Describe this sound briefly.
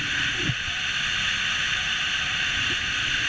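A moving car's steady road and wind noise, picked up by a camera over the bonnet: a low rumble with a hiss above it that fades and returns a few times.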